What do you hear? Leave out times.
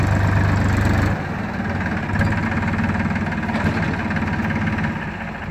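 Massey Ferguson tractor's diesel engine running steadily as it drives past.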